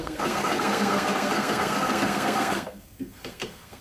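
Electric sewing machine running steadily for about two seconds of stitching, then stopping abruptly, followed by a few faint clicks.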